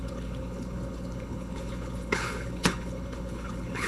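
Small tabletop water fountain trickling and dripping steadily, faint. About two and a half seconds in, a brief swish and then a sharp tap as a tarot card is drawn and laid down on the table.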